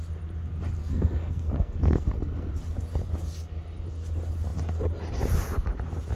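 Wind rumbling on the phone's microphone, steady and low, with scattered short crunches as it moves along a gravel track.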